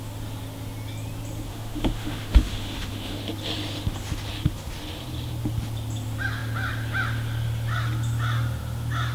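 Crows cawing in the second half, a run of short harsh calls two or three a second, over a steady low hum. A couple of sharp knocks sound about two seconds in.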